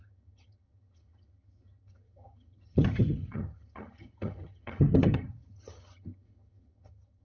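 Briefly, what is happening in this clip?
Close-miked chewing and mouth noise of a man eating rice with dal and potato bhujiya by hand.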